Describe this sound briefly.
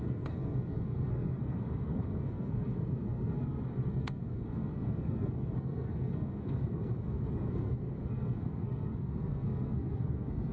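Steady, low-pitched cabin noise inside an Airbus A340-600 airliner: engine and airflow noise with an even level.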